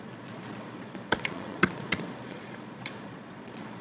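A few faint computer keyboard keystrokes, about four short clicks between one and two seconds in, over near-silent room tone.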